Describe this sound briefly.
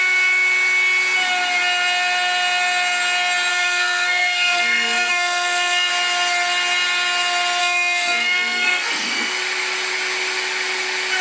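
Bosch Colt trim router on a CNC machine milling bamboo with a quarter-inch two-flute bit: a steady, loud motor whine with cutting noise.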